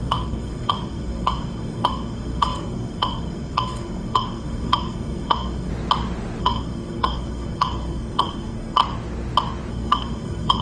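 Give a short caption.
Steady metronome-style ticking.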